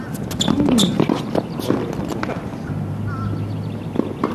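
Tennis rally on a hard court: sharp racket-on-ball hits and ball bounces, the loudest a quick cluster about a second in, with players' footsteps and shoe scuffs between them.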